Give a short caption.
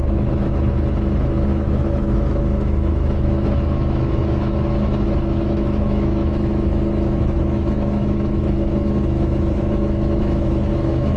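2,400-horsepower Donzi 38 ZRC race boat's engines running loud and steady at high speed, with wind and water rushing past the open cockpit.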